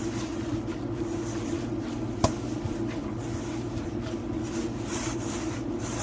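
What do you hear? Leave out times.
Soft, irregular squishing and swishing of a flour, yeast, egg and milk dough being kneaded by hand in a stainless steel bowl, over a steady low hum.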